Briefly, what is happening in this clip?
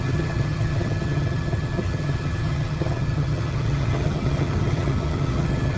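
Helicopter engine and rotor noise heard from inside the cabin: a steady, loud low drone with a thin, constant turbine whine above it, as the helicopter flies close to the ground.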